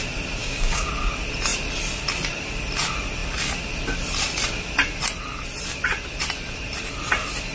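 Knife slicing through a green pepper held in the hand, crisp cuts at an uneven pace, about one a second.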